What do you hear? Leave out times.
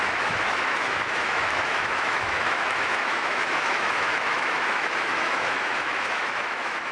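Audience applauding.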